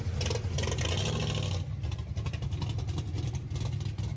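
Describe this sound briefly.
Classic Ford Mustang fastback's V8 running loud as it pulls away at low speed, with a deep, throbbing exhaust note.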